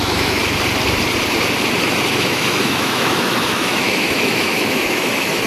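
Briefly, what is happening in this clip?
Shallow stream rushing and splashing over rocks: a steady, even rush of water.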